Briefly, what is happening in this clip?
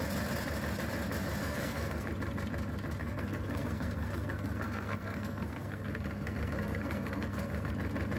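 Belt-driven meat grinder running steadily, a low hum with a gritty grinding noise as its auger crushes chalk into powder that is forced out through the grinder plate.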